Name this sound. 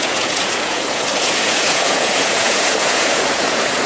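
bicycle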